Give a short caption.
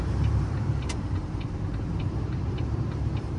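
Volvo FE 320 truck's diesel engine pulling away from a junction and driving on, heard from inside the cab.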